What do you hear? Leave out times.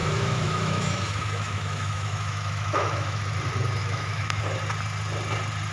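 Toyota Innova engine idling steadily, hood up, with the air-conditioning gauge hoses connected for a check of its weak air-con.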